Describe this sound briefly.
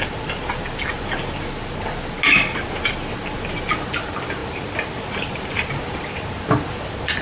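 Close-up eating sounds of a person eating ramen noodles and vegetables.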